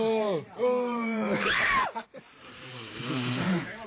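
A voice holding long, drawn-out wordless notes, twice, each ending in a falling slide; then, from about halfway, a steady hiss with a low voice underneath.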